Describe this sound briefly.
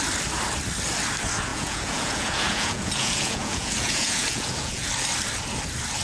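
Steady road traffic noise.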